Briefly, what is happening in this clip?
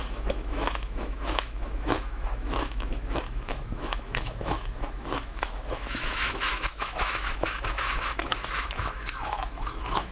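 Close-miked crunching and chewing of spoonfuls of shaved ice topped with green powder: a dense, continuous run of crisp crackles and bites.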